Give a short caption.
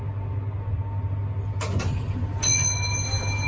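OTIS traction passenger lift travelling down two floors: a steady low hum with a faint steady whine while the car moves.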